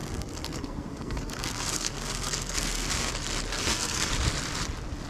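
Rustling and crinkling over low wind rumble on the microphone. The crinkling thickens about one and a half seconds in and stops abruptly about four and a half seconds in.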